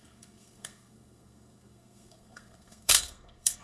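Plastic clicks from the housing of a battery-powered electric salt and pepper grinder being worked apart by hand: a faint tick about a second in, then a sharp snap about three seconds in and a smaller click just after it.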